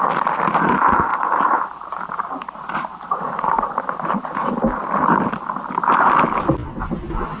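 Muffled, uneven watery noise heard through an underwater camera housing, with scattered clicks and knocks; the sharpest knocks come about four and a half and six seconds in.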